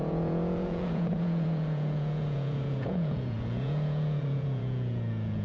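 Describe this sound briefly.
Sport motorcycle engine heard from on board while riding on a highway, with wind noise.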